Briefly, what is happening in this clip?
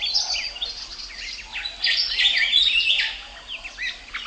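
Many songbirds chirping and trilling at once, their short high calls overlapping and coming and going in waves.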